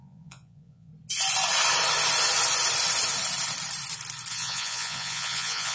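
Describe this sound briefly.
Chilla batter hitting a hot frying pan greased with ghee.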